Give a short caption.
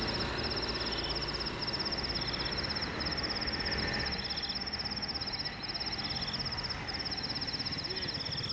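Night-time outdoor ambience: a high, evenly pulsing cricket trill over a steady broad hiss of background noise.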